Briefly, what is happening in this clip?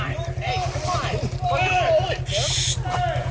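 Several men shouting, hooting and laughing over a vehicle engine idling steadily underneath.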